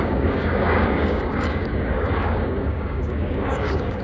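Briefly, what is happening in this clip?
Jet airliners taking off one after another. First an Airbus A321neo's geared turbofans at climb power pass overhead, loud, with a falling whine.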